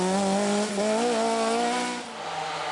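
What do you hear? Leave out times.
Rally cars at full speed on special stages, one after another: engines revving hard, rising and falling through gear changes as each car goes by, with tyre noise. The sound changes abruptly a couple of times as one pass cuts to the next.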